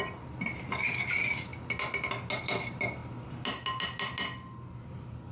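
Spoon stirring liquid in a glass mixing bowl, clinking against the glass in quick runs of ringing taps. This is the quick stir of the wet ingredients (water, salt, yeast, olive oil) for pizza dough. The clinking stops near the end.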